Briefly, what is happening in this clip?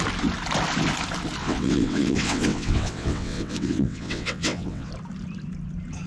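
A hooked catfish thrashing and splashing at the surface beside an aluminium boat while it is scooped into a landing net, with a few sharp knocks.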